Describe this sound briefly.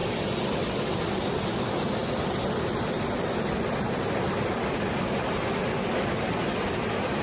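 Small rocky mountain stream rushing steadily over riffles and a small cascade.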